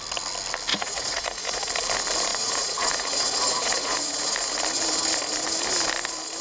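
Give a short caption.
Mini moto rolling slowly over rough tarmac, its frame and on-board camera mount rattling and clicking continuously.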